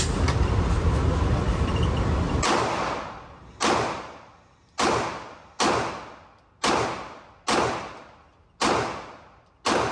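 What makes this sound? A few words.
pistol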